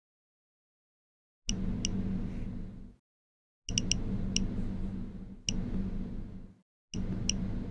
Geiger Tick Erratic
A Geiger counter ticks erratically.
Radiation Detector: Mazur Instruments PRM-9000 (analogue ticking)